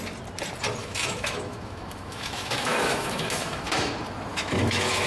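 Lit lump charcoal tipped from a metal chimney starter into a charcoal grill: a few scattered knocks and clinks, then a longer rattle of coals sliding out near the end.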